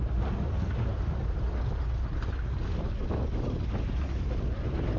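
Wind buffeting the microphone in a steady low rumble, with choppy sea water sloshing against the boats' hulls.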